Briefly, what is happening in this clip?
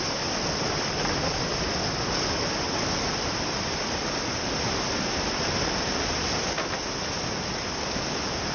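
Whitewater rapid rushing steadily over and around boulders, a loud, unbroken roar of water.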